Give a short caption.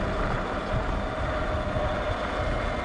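Sur Ron X electric dirt bike riding along a gravel road shoulder. Wind buffets the microphone over the whine of its electric motor, whose pitch drifts up and down with speed, along with tyre noise.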